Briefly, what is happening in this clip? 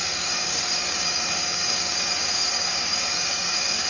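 Tormach PCNC 1100 CNC mill's spindle whining steadily while a small end mill cuts the heads of knife pivots under flood coolant.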